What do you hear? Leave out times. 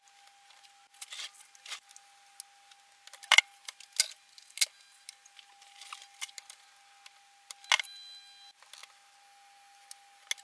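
Scattered sharp clicks, taps and light rattles from handling a clothes iron and a paper-wrapped copper-clad board on an opened laminator.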